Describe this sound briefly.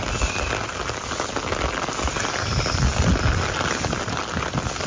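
Steady rain falling on a flooded concrete rooftop, an even hiss of drops on standing water, with irregular low rumbles now and then.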